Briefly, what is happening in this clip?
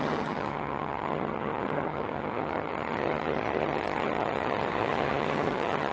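Two Class 47 diesel locomotives with Sulzer twelve-cylinder engines.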